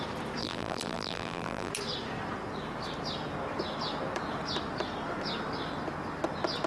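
Small birds chirping: a short, high, falling chirp repeated every half second or so over a faint background hiss. A single sharp click comes about two seconds in, and a few light taps near the end.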